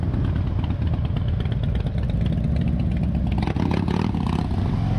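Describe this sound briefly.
Motorcycle engines running as cruiser bikes ride off.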